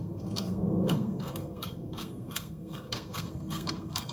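Hard plastic action-camera mount parts clicking and rubbing as they are worked apart by hand: a string of irregular small clicks.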